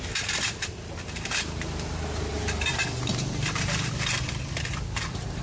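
A run of sharp metallic clicks and clinks, irregular and sometimes a few close together, like small metal parts knocking against each other, over a low steady hum.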